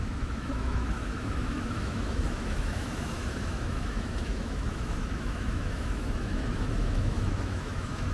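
Steady outdoor street ambience: a continuous low rumble of traffic.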